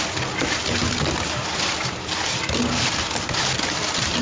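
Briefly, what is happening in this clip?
Crisp battered fried chicken feet tipped from a wire-mesh strainer into a metal pot of sauce and tossed, making an irregular run of crackling clatters and sharp clicks.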